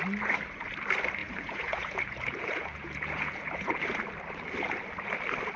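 Seawater splashing and lapping close by, a dense, irregular patter of small splashes, with a brief voice in the background near the start.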